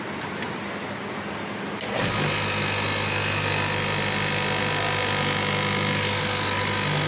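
Electric straight-knife cloth cutting machine running as a stack of fabric is fed into its blade, a steady mechanical hum. A sharp click comes about two seconds in, after which the hum is louder, with several steady tones.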